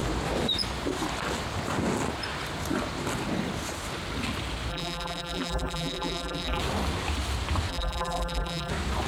Burg-Reuland, Belgien - Herd of cows on a meadow
Eine größere Herde von Kühen auf einer Wiese. Der Klang ihrer Münder und des Atmens nahe den Mikrofonen. Nach der Hälfte der Aufnahme ist ein Fahrradfahrer zu hören, der auf der asphaltierten Wegstecke vorbeifährt.
Im Hintergrund Verkehrsgeräusche der Bundesstraße.
A larger herd of cows on a meadow. The sound of there mouthes and breathing nearby the microphons. After the middle of the recording the sound of a cyclist passing by on the asphalted bicycle trail.
Luxembourg